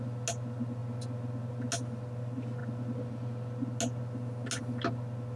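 Computer mouse button clicking, about six sharp single clicks at irregular intervals, over a faint steady hum.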